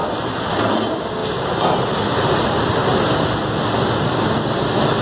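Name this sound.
butcher's knife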